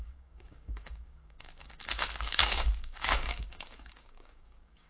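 The foil wrapper of an O-Pee-Chee Platinum hockey card pack being torn open and crinkled. The crinkling is loudest from about two to three and a half seconds in, with quieter handling before and after.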